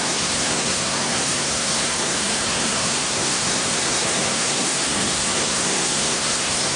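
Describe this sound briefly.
Steady rush of a cascading mountain waterfall and the rocky stream below it.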